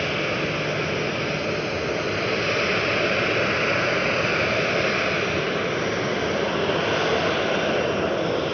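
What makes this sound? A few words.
jet engine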